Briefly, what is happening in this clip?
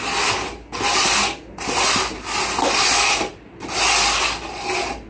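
Two disposable plastic cups slid and shuffled across a tabletop.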